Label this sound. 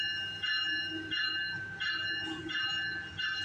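train bell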